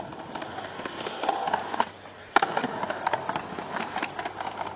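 Skateboard wheels rolling on concrete, with short clacks of the board and a sharp crack about halfway through.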